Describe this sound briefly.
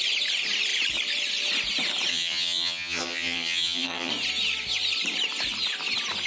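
A flock of four-week-old kampung super chickens peeping continuously in a dense chorus of short, high, downward-sliding cheeps as they crowd the feed.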